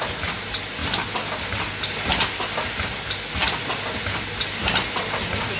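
Rotary bottle filling and capping machine running: a steady mechanical hum with frequent irregular clicks and clatter of the indexing mechanism and plastic bottles, cutting off suddenly at the end.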